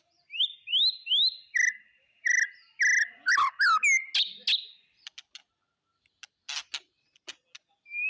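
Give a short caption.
Male white-rumped shama (murai batu) singing: loud, harsh clicking chatter notes (cetrekan) mixed with sharp whistled phrases.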